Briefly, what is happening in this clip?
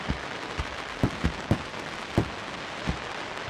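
Aerial fireworks display.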